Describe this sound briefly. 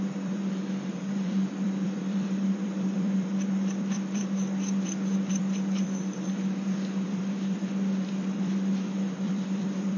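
A steady low hum.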